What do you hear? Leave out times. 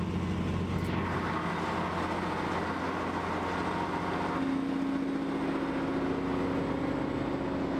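Passenger-saloon sound of a Stadler FLIRT diesel multiple unit under way: a steady diesel engine drone with running noise.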